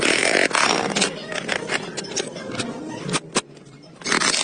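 Scrapes and light metallic clicks of hands handling corroded motorcycle engine parts during teardown, with a short scrape near the start and another near the end.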